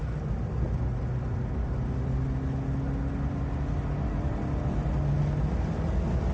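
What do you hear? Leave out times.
2016 Ford Focus RS's turbocharged 2.3-litre four-cylinder engine heard from inside the cabin, running under hard throttle on a track lap.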